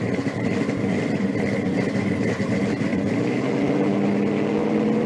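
A car engine idling steadily, with a steady high whine running alongside the engine note.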